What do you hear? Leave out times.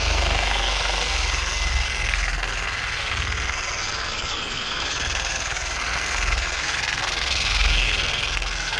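Handheld electric polisher running with a wool buffing pad, scrubbing compound into a fibreglass boat's oxidised gelcoat: a steady motor-and-pad noise over a low rumble.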